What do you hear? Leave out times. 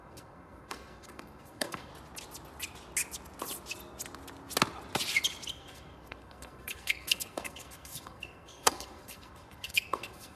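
Tennis rally on a hard court.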